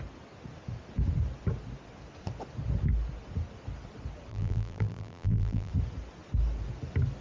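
Irregular low thuds of a hiker's footsteps on a jungle trail, jolting the camera he carries, with a few light clicks in between.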